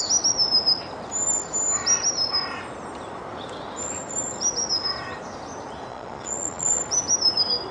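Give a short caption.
Garden songbirds calling.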